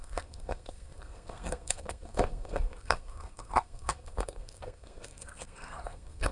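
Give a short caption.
Close-up crunching and chewing of chunks of Ural edible clay, a steady run of sharp, crackly bites and crunches.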